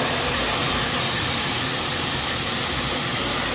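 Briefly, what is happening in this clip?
High-pressure car-wash wand spraying water onto a pickup truck's wheel and tyre: a loud, steady spray hiss over a steady low hum.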